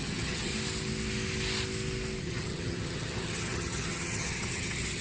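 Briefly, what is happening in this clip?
Motorised high-pressure sprayer running steadily, its engine giving a constant hum, while the spray gun hisses and the hiss grows louder for stretches.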